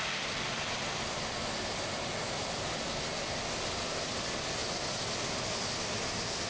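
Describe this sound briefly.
Heavy farm machinery running at a maize harvest.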